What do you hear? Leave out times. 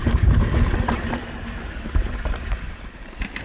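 YT Tues CF Pro 2019 downhill mountain bike descending a rough trail at speed, recorded up close by its mounted action camera: tyres rolling over dirt and rocks, with a constant rattle of knocks from the chain and suspension, and wind buffeting the microphone.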